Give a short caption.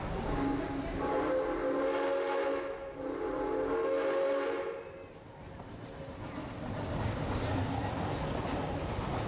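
Narrow-gauge steam train of the Frisco Silver Dollar Line.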